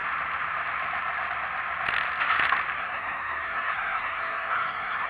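Steady wind and road rush of a motorcycle ride picked up by the rider's microphone, with a short scuffing knock about two to two and a half seconds in.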